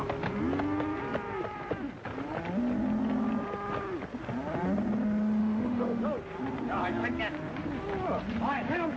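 A herd of cattle mooing: many long, overlapping calls, some held steady for about a second. Galloping horses run beneath them.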